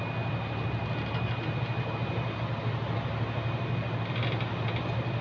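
Steady low drone of a cargo ship's running machinery, with a thin, steady high whine above it.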